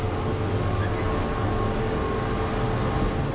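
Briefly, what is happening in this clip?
Steady rumble of gondola lift terminal machinery, with a constant hum from the bullwheel drive and cabins running through the station.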